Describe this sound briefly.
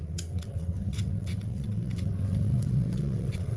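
Small metallic clicks and scrapes of a screwdriver on the screws of a Yamaha Y125 carburetor as it is being screwed back together.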